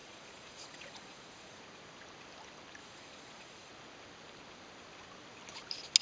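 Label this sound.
water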